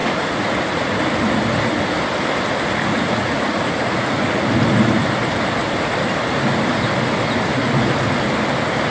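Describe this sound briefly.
Chalakudy River water rushing steadily over rocky rapids, a constant wash with no breaks.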